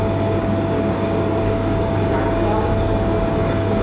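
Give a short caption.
Restaurant room noise: a steady machine hum with one constant tone running through it, and faint voices in the background.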